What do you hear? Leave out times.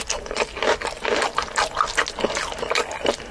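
Close-miked eating of spicy mutton curry with rice: wet chewing and lip smacking, with a steady run of sharp mouth clicks.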